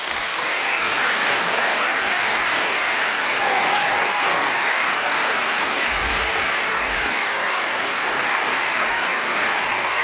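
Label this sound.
applause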